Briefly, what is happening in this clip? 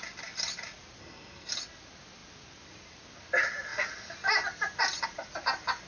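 Spotted hyenas and African wild dogs calling at close quarters. A few short high calls come first.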